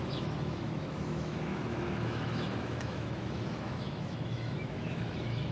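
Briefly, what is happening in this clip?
Steady low hum of outdoor background noise, like road traffic, with a few faint short high chirps now and then.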